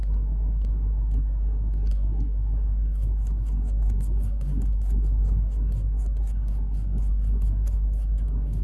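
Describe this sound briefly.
Small metal parts of a ligature booster being handled and screwed onto the ligature.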